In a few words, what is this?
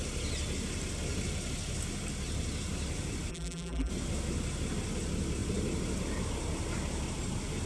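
outdoor ambience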